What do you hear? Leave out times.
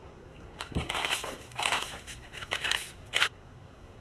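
Hand-twisted spice mill grinding.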